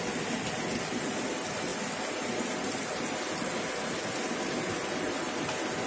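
Heavy rain pouring down steadily onto a paved road and pavement, splashing into open tubs of water, an even unbroken hiss.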